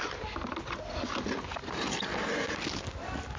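Plastic parts of an INGCO electric pressure washer being handled as its handle is pushed into the body: a run of light plastic clicks and knocks.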